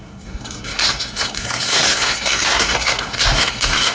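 Trading cards and their packaging being handled, with dense crinkling and flicking starting about a second in.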